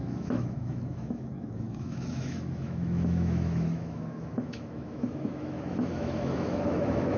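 A motor running steadily as a low hum, growing louder near the end, with a few sharp clicks, the loudest about half a second in.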